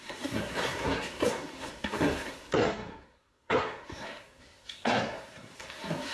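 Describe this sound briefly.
Plastic food-storage containers clattering and knocking together, with rustling of their plastic wrapping, as they are unpacked; several sharp knocks stand out.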